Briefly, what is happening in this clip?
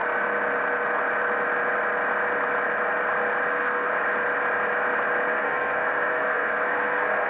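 The MerCruiser 140 hp 3.0-litre four-cylinder sterndrive engine of a 1978 Draco 20 DC runs at a steady pitch while the boat travels at speed, mixed with the rushing of the hull and wake through the water.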